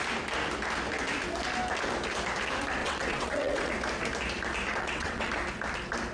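Audience applauding, the clapping thinning out and fading toward the end, with a few voices calling out.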